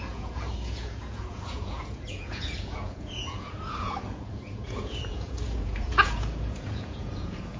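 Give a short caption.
Red junglefowl clucking in short scattered calls over a steady low rumble.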